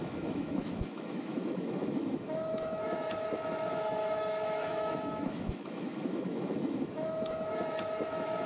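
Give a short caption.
Train running, wheels rumbling and clicking over the rails.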